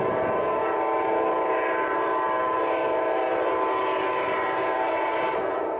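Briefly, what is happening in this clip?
Amtrak GE P42DC locomotive's air horn sounding a chord in four blasts, long, long, short, long: the grade-crossing signal. After the last blast the passenger cars rush past with wheels clattering over the rail joints.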